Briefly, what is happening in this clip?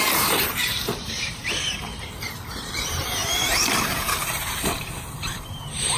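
Two 1/8-scale electric RC truggies with 1900kv brushless motors driving on grass, their motors whining up and down in pitch as they speed up and slow down.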